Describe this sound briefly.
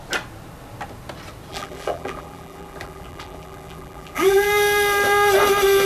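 A few light clicks and taps of parts being handled.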